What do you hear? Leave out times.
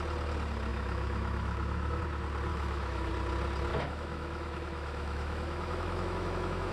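John Deere 310SE backhoe's diesel engine working under load as it pushes dirt with its front loader bucket, the engine speed rising and falling several times, with a few sharp knocks.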